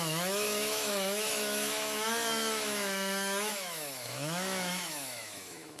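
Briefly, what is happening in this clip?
Chainsaw revving up and dropping back to idle over and over, with several longer stretches held at full throttle while cutting through small trees.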